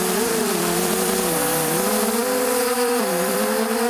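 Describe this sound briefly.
Hexacopter's electric motors and propellers whining, heard from a camera on the craft itself. The pitch dips, rises and splits into several crossing tones again and again as the throttle changes through turns. A low wind rumble runs underneath.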